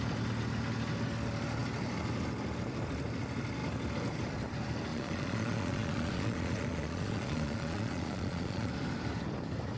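Tractor engine running steadily while under way, a loud, even low drone heard from on board.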